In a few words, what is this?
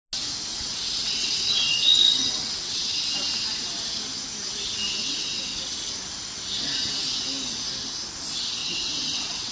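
insects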